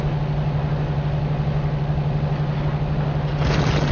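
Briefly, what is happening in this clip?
Steady, unchanging heavy diesel-engine drone, an engine sound laid over the toy play.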